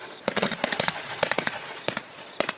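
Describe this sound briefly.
Iron Claw Freeze Frame 200 g combination candle firing shot after shot, each launch a sharp pop. Between the launches come spells of dense, rapid crackling from the strobe effects.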